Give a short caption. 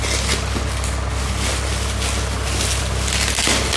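Bubble wrap and plastic packaging crinkling and crackling in irregular bursts as it is cut and pulled off a cardboard box.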